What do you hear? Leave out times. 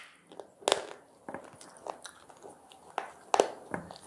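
Big square pieces of slate bitten and chewed: many sharp, brittle crunches one after another.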